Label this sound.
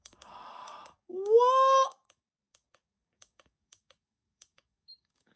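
human voice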